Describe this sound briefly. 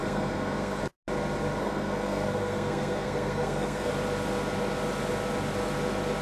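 Bag-filling and stitching packing machine running, a loud steady mechanical hum with several steady tones.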